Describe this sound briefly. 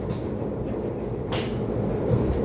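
Golf drivers striking balls.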